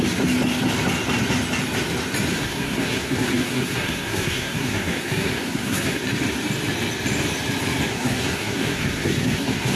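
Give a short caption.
Freight train of open-top gondola wagons rolling steadily past: a dense rumble of steel wheels with clicks over the rail joints.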